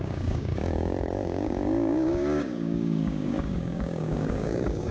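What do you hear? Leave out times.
Pit bike engine revving hard and falling back again and again as the rider accelerates, shifts and brakes around a dirt track, heard from a helmet-mounted camera with wind noise.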